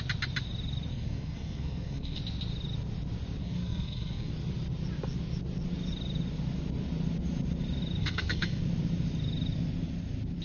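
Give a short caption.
Insects chirping in short repeated pulses over a steady high hiss.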